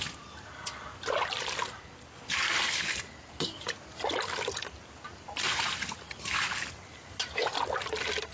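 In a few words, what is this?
water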